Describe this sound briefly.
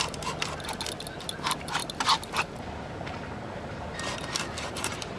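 A katla fish being cut into pieces on a boti blade: quick sharp cracks as the blade bites through the flesh and bone, in two bunches with a short pause between.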